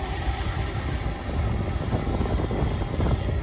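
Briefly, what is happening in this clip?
Airbus A330-300 airliner's jet engines running as it rolls along the runway: a steady whine over a low rumble, growing louder as the aircraft comes close.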